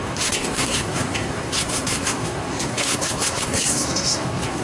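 Curved sickle blade chopping a handful of fern fronds, drawn against the hand: a quick, irregular run of crisp cutting strokes through the green stems.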